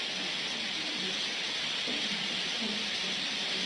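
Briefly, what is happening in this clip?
A steady, even hiss of noise, strongest in the upper-middle range, holding the same level with no breaks.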